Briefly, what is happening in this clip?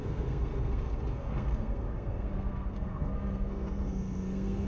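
Nissan R31 Skyline's engine heard from inside the cabin on a hot lap, revving hard and climbing through the gears with a high whine over it in stretches.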